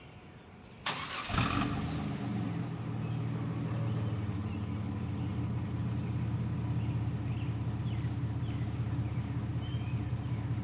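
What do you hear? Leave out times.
A 2000 GMC Sonoma's 4.3-litre V6.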